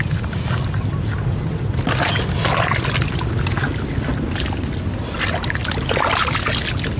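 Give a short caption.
Shallow water splashing and sloshing in short, irregular bursts.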